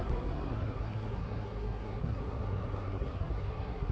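Vehicle engine running steadily with road noise while driving along a street.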